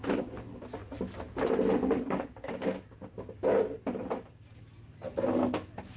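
A person chewing and crunching a mouthful of rat meat and leafy greens close to the microphone, in about five loud irregular bursts.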